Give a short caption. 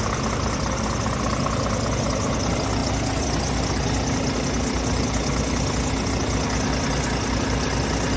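Scania R450's 13-litre straight-six diesel idling steadily.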